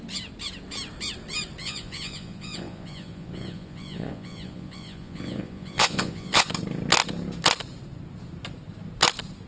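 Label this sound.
airsoft gun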